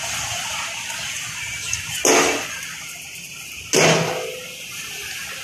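A street dog giving two sharp, loud barks, about a second and a half apart, over a steady low background noise.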